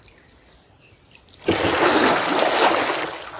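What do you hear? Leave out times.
Kayak paddle strokes.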